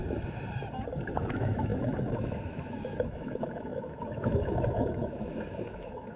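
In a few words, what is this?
air bubbles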